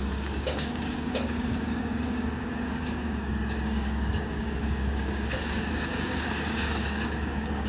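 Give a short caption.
CAT tracked hydraulic excavator's diesel engine running steadily with a low hum, its note dipping and rising a little now and then as it works, overlaid by scattered sharp clicks and knocks.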